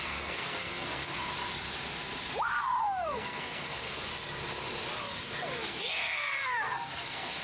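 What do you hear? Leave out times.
Rushing wind blowing over the onboard microphone of a Slingshot reverse-bungee ride capsule as it swings, a steady hiss throughout.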